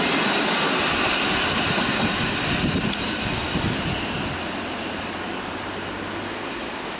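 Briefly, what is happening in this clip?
Passenger coaches of a departing intercity train rolling past on the rails, the rumble fading steadily as the train pulls away. A few sharp wheel clacks over the rail joints stand out.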